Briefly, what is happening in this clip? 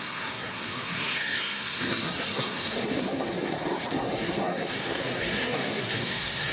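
Saddle-tank steam locomotive passing slowly with a single coach: steam hissing steadily.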